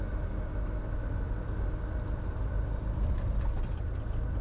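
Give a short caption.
Volvo semi truck's diesel engine running steadily with road noise while driving, as heard from inside the cab.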